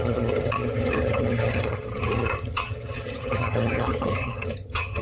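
A steel ladle stirring mutton and chopped tomatoes in a pressure cooker over sizzling oil, with several sharp clinks of the ladle against the pot.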